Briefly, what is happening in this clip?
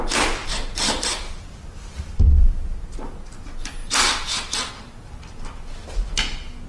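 Scattered knocks, clicks and rustling from work being done on a car.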